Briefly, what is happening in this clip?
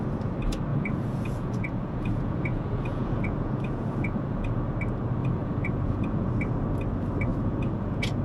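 Steady road and engine noise inside a Dacia Sandero Stepway's cabin at highway speed.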